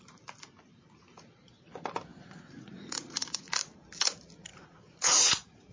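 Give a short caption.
Paper seal sticker being peeled and torn off a small cardboard product box, with scattered crinkles and clicks from handling the box.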